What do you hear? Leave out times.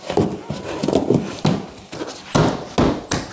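Plastic front bumper of an SUV being pressed and worked back into place by hand: a scattered run of sharp clicks and knocks as the plastic panel and its trim are pushed home, with rubbing and handling noise in between.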